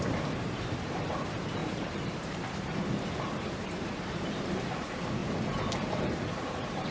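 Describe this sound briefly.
Steady rain falling, a dense even hiss with a deeper undertone and now and then a sharper single drop.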